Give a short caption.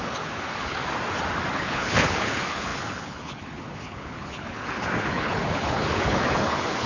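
Surf breaking and washing up a beach in two slow surges.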